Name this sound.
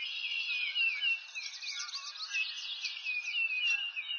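birds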